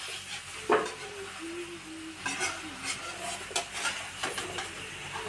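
Chicken sizzling as it fries in its spice masala in a pot, with a spoon stirring and knocking against the pot at irregular moments, the loudest knock about half a second in. The masala is at the bhuna stage, browning in oil before the yogurt is added.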